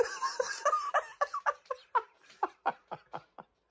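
Laughter in quick repeated bursts, breathy and loud at first, then growing weaker and further apart until it dies out a little before the end.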